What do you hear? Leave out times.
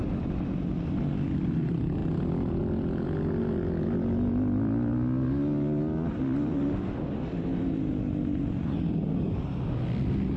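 Yamaha YFZ450R quad's single-cylinder four-stroke engine being ridden hard, revving up and dropping back over and over, its pitch rising and falling with the throttle.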